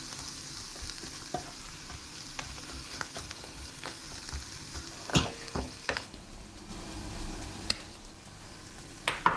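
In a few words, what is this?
frying pan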